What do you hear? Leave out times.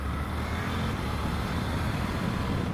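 Suzuki V-Strom 800DE's 776 cc parallel-twin engine accelerating hard.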